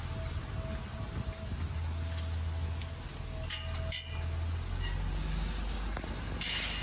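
First-generation Orion VII hybrid transit bus driving by and pulling away, a steady low drone with a faint steady whine above it. A few sharp clicks come about four seconds in, and a short hiss comes near the end.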